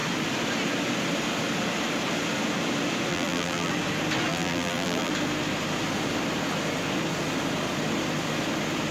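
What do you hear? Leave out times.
JCB 3DX backhoe loader's diesel engine running steadily while the backhoe arm digs.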